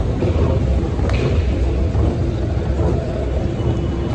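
Steady low rumble of city traffic, with a single sharp click about a second in.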